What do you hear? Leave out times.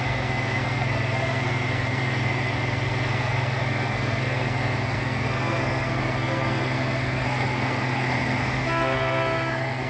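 An engine idling steadily, from the rail maintenance equipment beside the tracks.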